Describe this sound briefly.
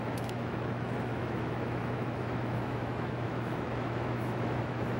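Steady machinery hum of the Hoover Dam powerhouse's hydroelectric generators: a low, even tone under a constant rushing noise.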